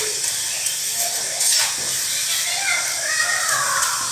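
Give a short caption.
A hand crumbling and stirring coarse salt in an aluminium pot.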